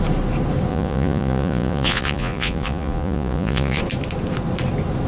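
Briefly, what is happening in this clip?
A silvervine (matatabi) powder sachet crinkling and crackling in irregular quick bursts as a cat licks, bites and claws at it, over a faint steady hum.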